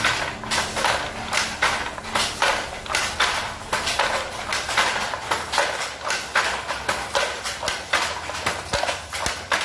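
Wooden handloom clacking in a steady weaving rhythm, about two or three sharp knocks a second. The shuttle is thrown across the warp and the beater is knocked against the cloth with each pick.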